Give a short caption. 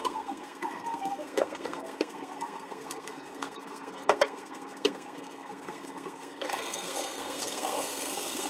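Kitchen sink tap running while dishes and glasses are washed by hand, turned on and off several times, with scattered clinks of glassware and dishes. A steady low hum runs underneath.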